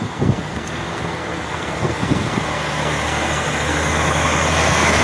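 Heavy diesel truck approaching and drawing level, its engine running steadily while its tyres hiss and spray through standing rainwater on the road, growing louder toward the end.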